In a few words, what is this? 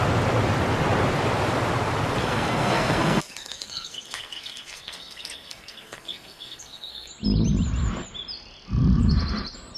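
frog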